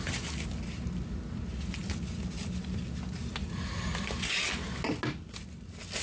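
A knife slitting open a small padded paper mailer: a short stretch of paper cutting and tearing about four and a half seconds in, followed by two sharp crackles, over a steady low hum.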